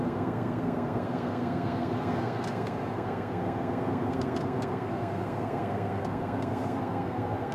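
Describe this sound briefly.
Car engine and tyre noise heard from inside the cabin while driving at a steady cruise, a low even hum under a haze of road noise.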